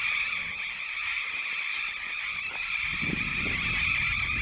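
A large flock of burrowing parrots screeching all at once, an unbroken, shrill din. A low rumble joins about three seconds in.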